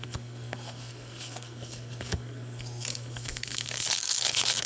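A foil trading card pack being torn open and crinkled by hand, loud and dense from about four seconds in. Before that there are a few small clicks and crackles from cards and wrapper being handled.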